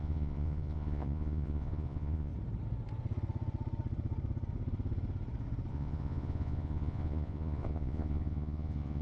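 ATV (quad) engine running steadily at low speed while a dog team pulls it along a trail, with a couple of brief knocks.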